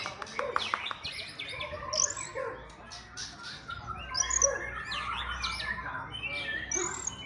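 Several caged white-rumped shamas (murai batu) singing at once: overlapping whistled phrases sweeping up and down, opening with a fast run of repeated chattering notes that stops about a second in.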